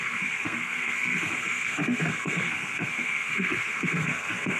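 A spoon stirring spices in the stainless steel inner pot of an Instant Pot, with irregular light knocks and scrapes against the pot over a faint steady hiss.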